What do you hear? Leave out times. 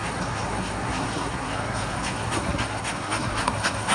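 Staffordshire bull terrier panting with its mouth open, over a steady low hum.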